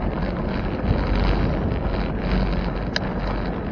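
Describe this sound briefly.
Wind blowing across the microphone of a camera carried on a moving bicycle: a steady rush with a deep rumble underneath.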